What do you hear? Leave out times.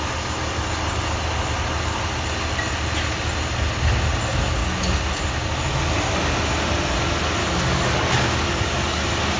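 Large truck's engine running steadily at idle, a continuous low rumble.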